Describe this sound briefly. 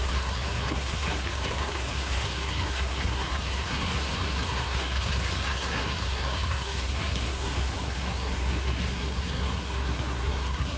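Beef chunks sizzling and frying in a deep pot of very hot oil, a steady crackling hiss, over a constant low rumble.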